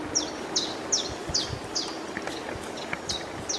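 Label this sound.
bird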